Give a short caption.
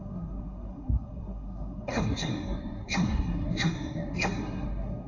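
Peregrine falcons calling during pair bonding.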